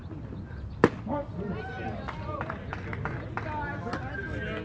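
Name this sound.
baseball bat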